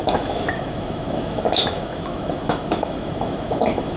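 Cooking oil being poured into a deep frying pan, heard faintly as a few scattered soft drips and small splashes.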